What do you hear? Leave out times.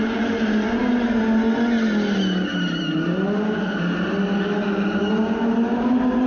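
Audi R8 V10 Plus's V10 engine held at high revs while the car spins donuts, with tyres squealing and scrubbing on concrete.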